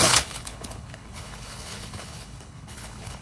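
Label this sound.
packaging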